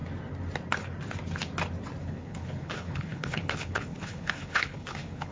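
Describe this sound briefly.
Tarot cards being shuffled by hand: a continuous stream of light, irregular card clicks over a low steady hum.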